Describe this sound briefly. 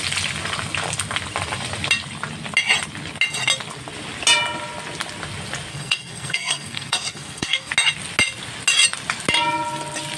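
Sliced onions and green chillies sizzling in hot oil in a metal kadai, stirred with a steel ladle that clinks and rings against the pan.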